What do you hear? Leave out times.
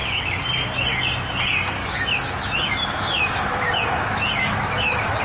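Many small birds chirping continuously in quick, overlapping short notes, over a faint low steady hum.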